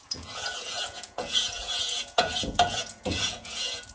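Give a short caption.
Wooden spatula scraping and knocking across a non-stick frying pan, spreading ghee and coconut oil over its surface.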